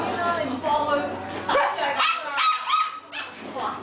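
A small dog yapping in a quick run of high-pitched barks about halfway through, over people chattering.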